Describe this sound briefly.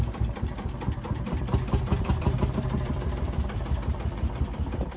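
Field Marshall tractor's single-cylinder two-stroke diesel running with a slow, even chugging beat.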